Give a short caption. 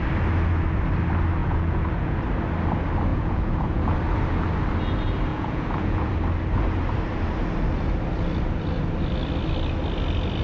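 Road traffic heard from a moving car: steady tyre and engine rumble, with a city bus running close alongside.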